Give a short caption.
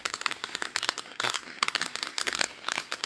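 Weco Color Engine firework fountain burning: a faint hiss.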